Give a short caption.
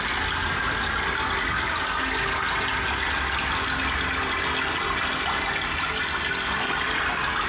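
Steady rush of running water, with a few faint held tones underneath.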